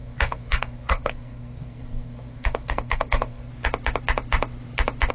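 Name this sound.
mechanical keyboard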